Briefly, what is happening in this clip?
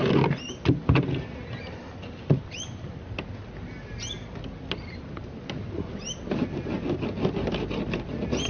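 Birds calling with many short rising chirps over a steady high-pitched insect drone.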